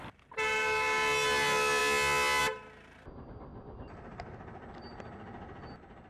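A car horn sounding in one long, steady blast of about two seconds, starting just under half a second in and cutting off sharply; faint street ambience follows.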